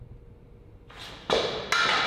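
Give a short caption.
A sword swishing.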